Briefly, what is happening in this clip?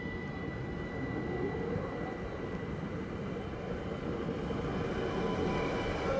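Cityjet electric multiple unit running past.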